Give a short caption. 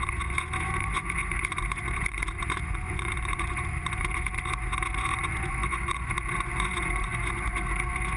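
ATV engine running steadily as the quad rides along a dirt trail, heard close up from the machine itself.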